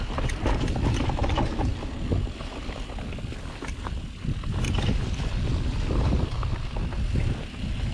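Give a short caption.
Mountain bike riding down a dry dirt trail: wind buffets the camera microphone over the rumble of the tyres, with frequent sharp knocks and rattles from the bike.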